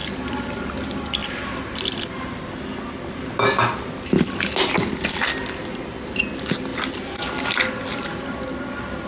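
Milk poured onto cooked rice in a steel bowl, then a steel ladle mashing and stirring the wet rice: squelching with sharp clicks and scrapes of the ladle against the bowl, most of them from a few seconds in.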